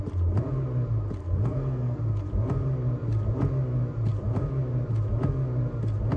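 Honda car engine being revved by pumping the accelerator pedal: a steady rumble whose pitch swings up and down in quick repeated blips, about twice a second. Occasional sharp clicks are heard along with it.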